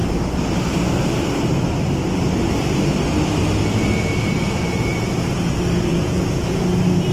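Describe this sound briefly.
Steady traffic rumble of a busy street, with indistinct voices mixed in.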